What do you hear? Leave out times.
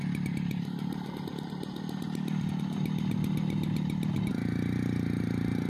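Small petrol mini tiller's engine running steadily while its tines churn dry soil.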